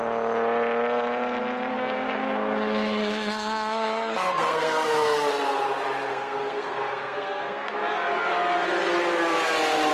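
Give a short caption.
Race car engines revving hard as the cars pass, among them a white BMW touring car.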